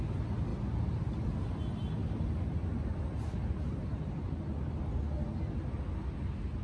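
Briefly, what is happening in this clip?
Steady low rumble of outdoor city ambience, heaviest in the bass, with no distinct events.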